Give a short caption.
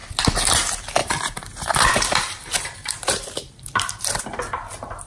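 Thick fluffy slime being squeezed, stretched and folded by hand, giving dense, irregular sticky crackles and pops.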